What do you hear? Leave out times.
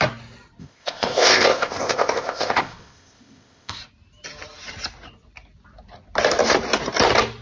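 Wooden colored pencils clicking and clattering against each other in their tray as the set is handled. The sound comes in four bursts of rapid clicks.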